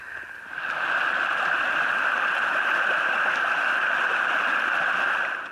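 Shallow creek rushing and gurgling over rocks. It swells up about half a second in and stops abruptly near the end.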